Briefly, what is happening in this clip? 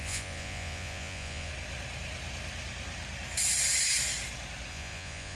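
Diesel-electric locomotive's engine running under load with a steady low throb as it pushes a rake of freight wagons away, slowly fading with distance.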